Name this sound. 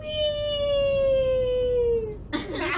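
human voice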